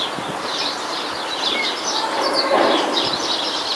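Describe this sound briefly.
Small birds chirping busily and without pause.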